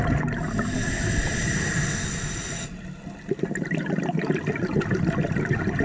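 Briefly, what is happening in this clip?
Scuba diver breathing through a regulator underwater.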